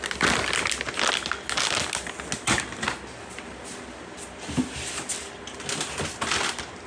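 Plastic-bagged parts and packing paper crinkling and rustling as hands rummage in a cardboard shipping box. A quick run of sharp crackles comes in the first three seconds, then quieter, scattered rustling.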